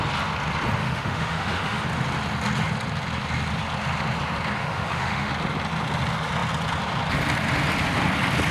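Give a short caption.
Vervaet Beet Eater 617 self-propelled sugar beet harvester running steadily at work lifting beet, joined by a John Deere tractor alongside in the first part.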